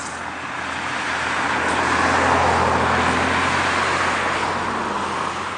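A passing road vehicle, most likely a car: its tyre and engine noise swells to a peak in the middle and then eases off.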